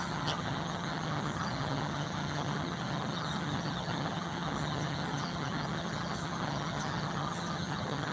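Steady outdoor background noise with scattered faint bird chirps.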